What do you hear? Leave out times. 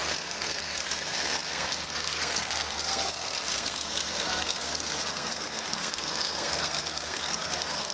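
Kurkure extruder machine running steadily: a low hum under a dense, even rattling clatter.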